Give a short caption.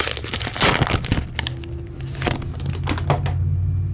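Foil wrapper of a Panini Mosaic UEFA Euro soccer card pack crinkling as it is torn open by hand.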